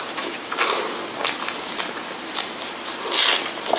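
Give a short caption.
Close-up eating.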